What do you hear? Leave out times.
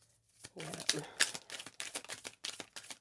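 A deck of tarot cards being shuffled by hand.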